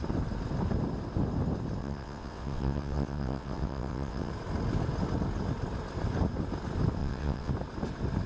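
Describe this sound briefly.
Class 121 'bubble car' first-generation diesel railcar under way, its underfloor diesel engines running and the train rolling along with a steady heavy rumble. Heard from an open window, with wind buffeting the microphone.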